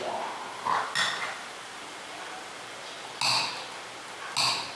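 Stainless-steel French press being handled and taken apart, its metal parts clinking. There is a soft knock about half a second in and a ringing clink just after it, then two sharper ringing clinks about a second apart past the middle.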